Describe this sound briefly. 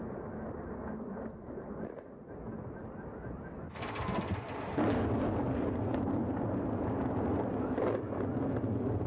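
Explosions from the bombardment of a city.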